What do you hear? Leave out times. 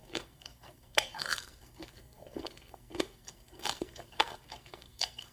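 Close-up chewing and biting of cooked quail meat, with many irregular crunches between bites.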